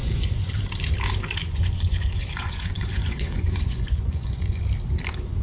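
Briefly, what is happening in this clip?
Water drops falling into a steel bowl of water.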